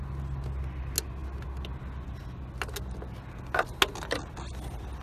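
Small metallic clicks and taps from a tool and screws on the throttle body as the throttle position sensor's mounting screws are undone. Single clicks come at first, then a quick cluster near the end, over a low steady hum.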